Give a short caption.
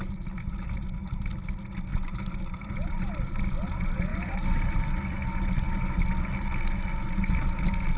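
Wind buffeting a GoPro's microphone on a moving electric bicycle: a rough low rumble that rises and falls.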